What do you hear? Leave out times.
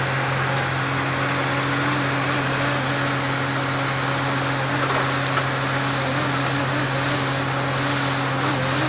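Diesel engine of a Tigercat 234 knuckleboom log loader running steadily at an even pitch as it loads logs onto a trailer.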